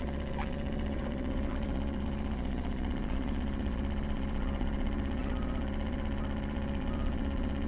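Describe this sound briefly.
Suzuki DF 2.5 single-cylinder four-stroke outboard running at a steady idle in neutral shortly after starting, its pitch even throughout.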